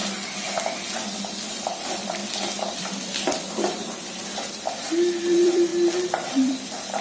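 Wooden spatula stirring and scraping a mixture of peas, mashed potato and spices around a sizzling frying pan, in repeated strokes over the steady hiss of frying masala. A short steady tone sounds about five seconds in, followed briefly by a lower one.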